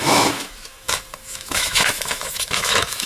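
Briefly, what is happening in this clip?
A paper envelope being handled and torn open, a series of rustling, tearing strokes.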